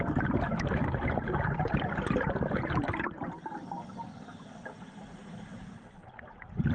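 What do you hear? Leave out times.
Scuba diver's breathing heard underwater: four long rushes of exhaled bubbles from the regulator, with quieter stretches of thin inhalation hiss between them.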